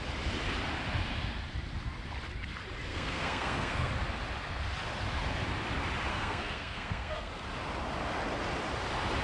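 Small waves breaking and washing up the sand at the water's edge, swelling and easing in surges, a longer surge starting about a third of the way in. Wind rumbles on the microphone underneath.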